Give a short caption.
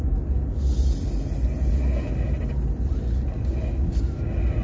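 Steady low rumble of a car driving, heard from inside the cabin: engine and tyre noise on the road.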